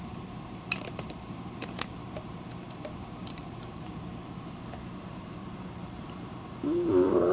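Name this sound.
toy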